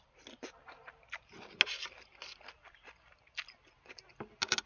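Close-up eating sounds: a person chewing and biting food, with wet mouth clicks and crunches, then a quick run of sharp clicks near the end.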